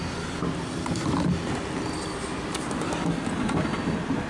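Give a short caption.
Steady vehicle rumble heard from inside a car.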